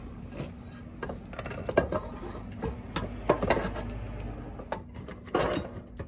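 A metal underbody brace plate on a Toyota Prius clinking and knocking against the car's underside as it is held up and lined up by hand. Scattered light clicks run through it, with a louder knock about five and a half seconds in.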